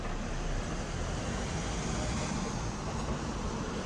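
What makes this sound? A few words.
traffic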